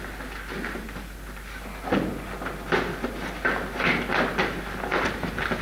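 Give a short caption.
A cardboard box being opened and rummaged through by hand: scattered rustles and light knocks.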